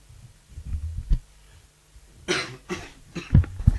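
A person coughs once, about two and a half seconds in, with faint low rumbles earlier. A sharp single knock follows about a second later.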